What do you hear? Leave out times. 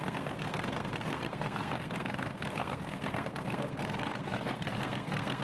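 Supercharged Chevy 468 cubic-inch big-block on methanol, with a 6-71 blower, running at a steady idle through short open exhaust pipes: a very loud, even rumble with no revving. It is the freshly overhauled engine's first run of the year.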